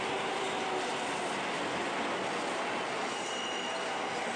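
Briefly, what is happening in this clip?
JR West 223 series electric train running into the platform and braking.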